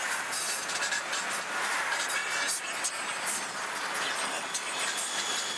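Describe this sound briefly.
Traffic and road noise heard from a car driving through town streets.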